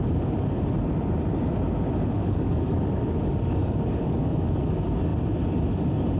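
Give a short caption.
Steady cabin noise of an Airbus A319 airliner descending on approach, heard from a window seat over the wing: an even rush of engine and airflow noise with a faint steady whine.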